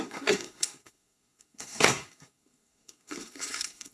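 Small plastic tubes and paper packets being gathered up and slid across a wooden tabletop by hand, clattering and rustling in three short bursts.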